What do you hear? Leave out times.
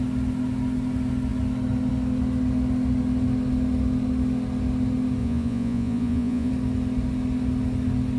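A steady mechanical hum with a constant low drone that does not change, like a running motor or fan.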